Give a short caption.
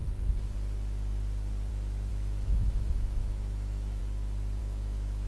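A steady low electrical-sounding hum.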